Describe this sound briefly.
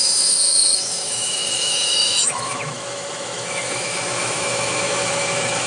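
Small CNC lathe at work.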